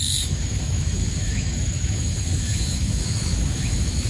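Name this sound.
insect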